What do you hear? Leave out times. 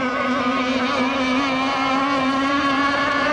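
Whiplash RC hydroplane's engine running flat out as the boat laps the course, a loud, steady high buzz whose pitch wavers only slightly.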